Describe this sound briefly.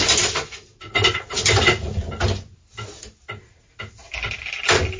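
Weaving on an 8-shaft wooden loom: boat shuttles sliding and clattering through the shed, the shafts shifting between picks, and the wooden beater knocking the weft into place. The sounds come in bursts with quiet pauses between picks, the loudest being three sharp knocks of the beater.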